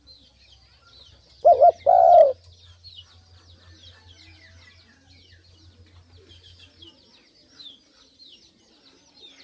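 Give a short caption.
Spotted dove cooing.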